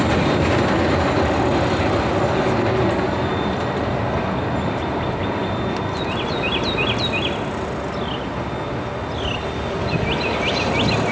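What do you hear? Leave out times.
Freight train tank cars rolling past close by.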